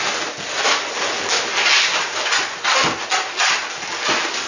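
Long latex modelling balloons rubbing against each other as they are twisted and woven together by hand, a run of scratchy rubbing strokes.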